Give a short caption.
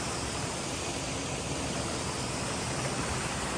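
A tall waterfall pouring into a rock plunge pool: a steady, even rush of falling water.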